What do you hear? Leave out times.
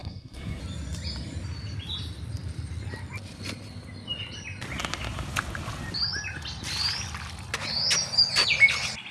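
Birds chirping.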